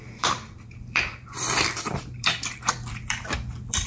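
Close-miked biting and chewing of a raw mini sweet pepper: a handful of sharp, crisp crunches spaced through the few seconds.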